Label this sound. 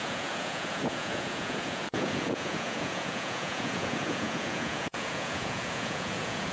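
wind and surf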